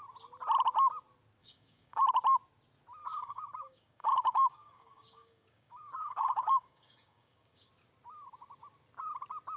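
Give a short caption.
Zebra dove (perkutut) cooing.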